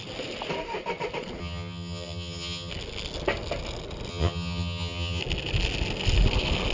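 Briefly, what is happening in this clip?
Wind buffeting an action camera's microphone with the rumble of longboard wheels rolling fast over asphalt.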